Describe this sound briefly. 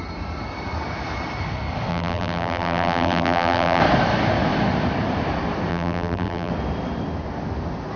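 Rollercoaster train running on its track at speed.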